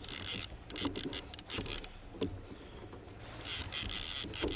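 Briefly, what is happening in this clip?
Fishing reel running in three bursts of fast, hissy clicking during the fight with a hooked roosterfish, over a low rumble of wind on the microphone.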